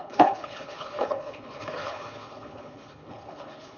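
A hand rummaging through paper message slips in a small cardboard box: rustling with a few light, irregular knocks and clicks, busiest in the first two seconds and quieter after.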